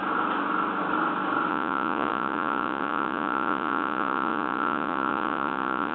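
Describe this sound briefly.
Steady mechanical hum with a constant whine and hiss, unchanging throughout.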